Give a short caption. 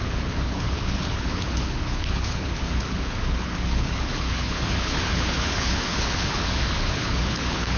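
Heavy hurricane rain pouring steadily onto a pool and its tiled deck under a screen enclosure.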